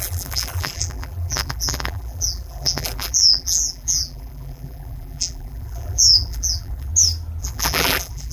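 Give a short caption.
Short high-pitched bird chirps repeated in irregular runs, over a steady low hum and a few faint clicks.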